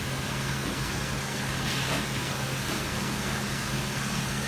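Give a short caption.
Steady hum and whir of machinery and ventilation on a dry cleaning plant floor, with a low drone throughout.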